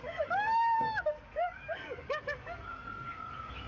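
Women shrieking and crying out while sliding down an enclosed water-slide tube: one long rising-and-falling shriek about a second in, then shorter cries, with water sloshing in the tube.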